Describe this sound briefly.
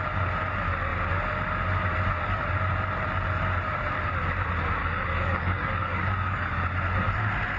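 Electric drive motor and gearbox of a Kyosho Blizzard SR radio-controlled snowcat running under throttle, with its rubber tracks churning snow, picked up close by a camera mounted on the vehicle.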